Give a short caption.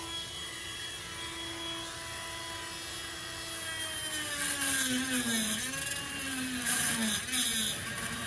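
Dremel rotary tool with a cut-off wheel running at high speed, cutting into a golf cart's plastic forward/reverse selector. Its whine dips and wavers in pitch as the disc is pressed into the cut.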